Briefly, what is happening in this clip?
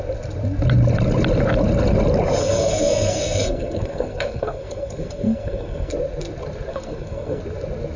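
A scuba diver breathing through a regulator underwater.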